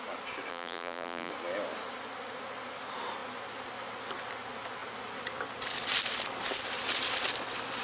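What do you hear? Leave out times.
Honey bee swarm in the air.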